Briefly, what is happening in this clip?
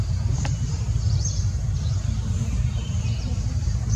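Outdoor ambience.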